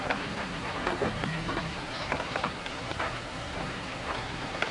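Steady hiss with scattered crackles and clicks: the surface noise of a worn 1951 film soundtrack, with no speech.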